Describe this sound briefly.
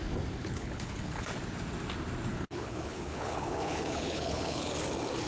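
Skateboard wheels rolling over rough asphalt, a steady gritty rumble with a few sharp clacks of the board.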